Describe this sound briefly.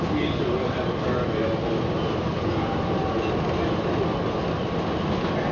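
Kawasaki R110A subway train heard from inside as it runs along elevated track.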